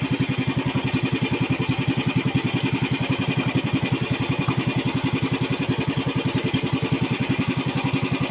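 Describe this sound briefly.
A small outrigger fishing boat's engine running steadily while trolling, a fast, even chugging that holds the same pace throughout.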